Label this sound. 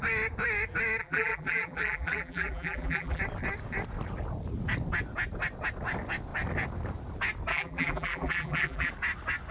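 duck call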